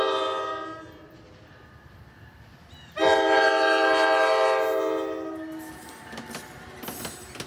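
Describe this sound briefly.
Two long blasts of the NJ Transit ALP-46 electric locomotive's chord horn.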